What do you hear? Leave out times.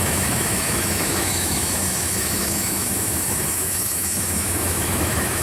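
Coal cars of a freight train rolling past close by on a curve: a steady rumble of steel wheels on rail with a continuous high-pitched wheel squeal.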